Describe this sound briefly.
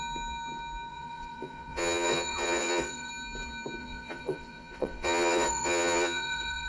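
Telephone bell ringing in the British double-ring pattern.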